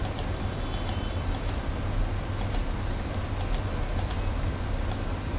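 Computer mouse clicks and keyboard key presses: scattered sharp clicks, some in quick pairs, over a faint steady low hum.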